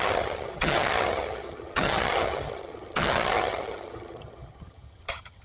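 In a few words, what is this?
rifle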